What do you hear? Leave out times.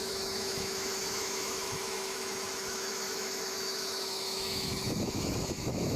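Leaf blower running steadily, its motor pitch stepping between two speeds a few times. Gusts of low rushing air come and go as the blast hits the leaves.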